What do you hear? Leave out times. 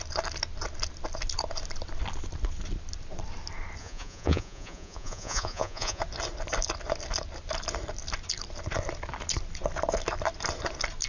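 Close chewing of spicy stir-fried pork intestines with glass noodles and vegetables: a steady run of small mouth clicks and crunches.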